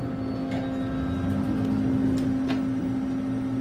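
Steady low hum inside an Otis hydraulic elevator car, with a couple of faint clicks.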